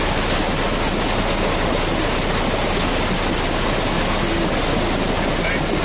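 Muddy floodwater rushing across a road in a loud, steady, unbroken wash of water noise.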